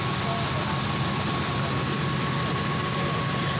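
Off-road rock-crawler buggy's engine running steadily at low revs, a constant low drone with no revving, with a thin steady high tone above it.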